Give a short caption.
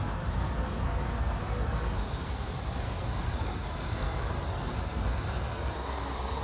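Steady outdoor background noise: an even hiss with a low rumble underneath, changing abruptly at a few edit cuts.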